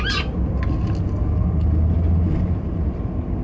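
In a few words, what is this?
sparrow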